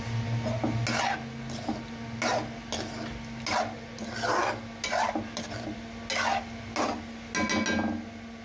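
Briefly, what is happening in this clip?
A slotted metal spatula scraping and stirring chicken and thick masala in a metal pot.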